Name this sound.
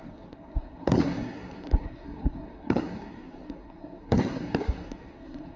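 fireworks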